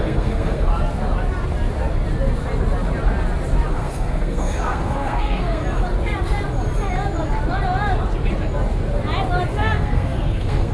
秀美市場, 新莊區, New Taipei City - Traditional marke
Traditional vegetable market, Binaural recordings, ( Sound and Taiwan - Taiwan SoundMap project / SoundMap20121115-29 )
15 November 2012, 17:59